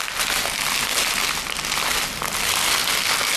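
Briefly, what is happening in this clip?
Small packaging crinkling as it is handled and opened by hand.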